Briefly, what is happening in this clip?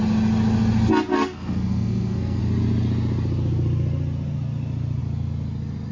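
Heavy-duty pickup truck engine pulling a loaded gooseneck trailer away, its pitch shifting as it goes.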